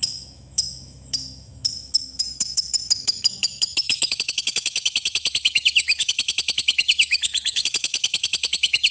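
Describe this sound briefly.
A lovebird calling.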